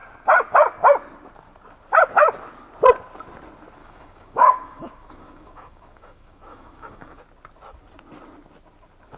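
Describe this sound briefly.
West Siberian laikas barking at a bear lying on the ground, in short bouts of several barks.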